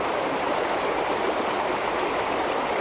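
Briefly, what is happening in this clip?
Shallow river flowing over gravel and stones: a steady, even rush of running water.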